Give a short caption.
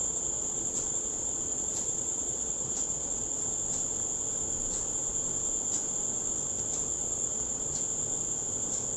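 A steady high-pitched whine runs without a break, with faint scattered clicks of a plastic CD jewel case being handled.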